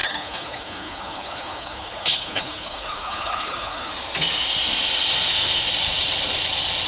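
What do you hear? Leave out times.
Roller forming machine running.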